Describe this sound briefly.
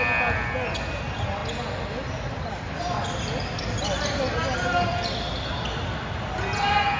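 Basketball being dribbled on a hardwood gym court, sharp bounces echoing in a large hall, with people shouting and talking in the background.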